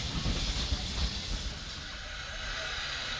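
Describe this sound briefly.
Railway coaches of a steam-hauled train rolling past, a low rumble with wheel clicks over the rail joints.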